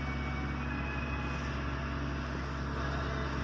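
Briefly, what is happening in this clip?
Car engine and road noise heard from inside the cabin while driving, a steady drone whose engine pitch steps up and down a few times as speed and gears change.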